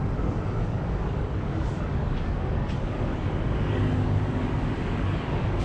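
Steady rumble of city road traffic, a constant wash of engine and tyre noise with no single vehicle standing out.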